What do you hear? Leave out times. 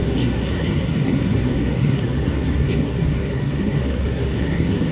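Slow uphill road traffic: motorcycles and a heavy diesel truck running in low gear.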